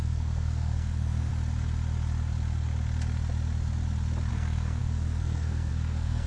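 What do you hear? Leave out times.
Piston engine and propeller of a high-wing single-engine light airplane, heard inside the cabin, running with a steady drone.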